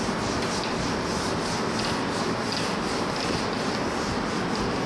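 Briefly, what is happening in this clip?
Handheld duster rubbing across a whiteboard in repeated wiping strokes, erasing marker writing.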